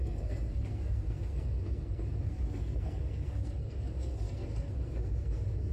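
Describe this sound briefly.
Intermodal freight train's wagons rolling past, a steady low rumble.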